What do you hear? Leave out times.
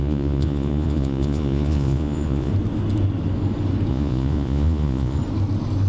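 Minibus engine and road noise heard from inside the cabin while driving: a steady low drone.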